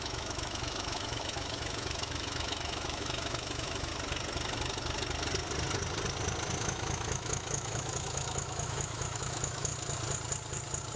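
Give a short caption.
Two class 752 diesel-electric locomotives hauling a freight train, their diesel engines working under load with an even low throb that grows steadily louder as they approach.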